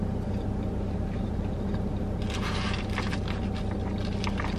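Close-up chewing of a french fry over a steady low hum inside a car cabin; from about two seconds in, a run of crackling clicks as the chicken sandwich is handled in its foil wrapper.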